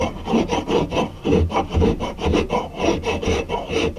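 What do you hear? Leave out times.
Hand file stroked back and forth across a wooden strip, shaping a new wooden hammer handle.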